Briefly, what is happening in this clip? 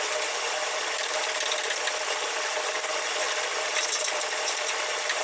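Scrubbing and scraping on a stainless-steel wok range.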